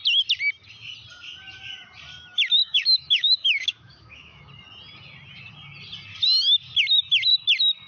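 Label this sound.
magpie-robin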